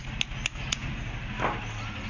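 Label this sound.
egg cracking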